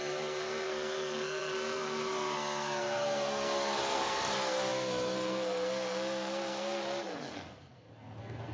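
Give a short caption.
Pro Stock 4x4 pulling truck's engine held at high revs under load while pulling a weight-transfer sled.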